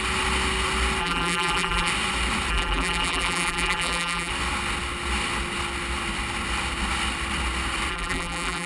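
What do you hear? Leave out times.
Motorcycle engine running at cruising speed, with a steady rush of wind and road noise over the camera microphone.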